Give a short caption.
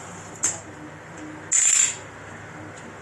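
Hard items being handled and set down during an unboxing: four short knocks and clatters.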